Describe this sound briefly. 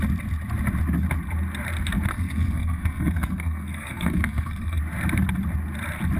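A racing double scull under way at rowing pace: water rushing along the hull, with wind buffeting the boat-mounted microphone as a steady low rumble.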